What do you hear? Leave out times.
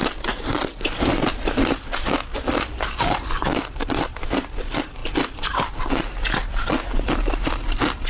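Crushed ice frozen into a blue slab being bitten and chewed.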